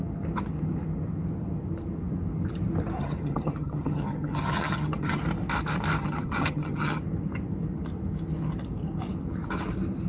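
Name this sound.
chewing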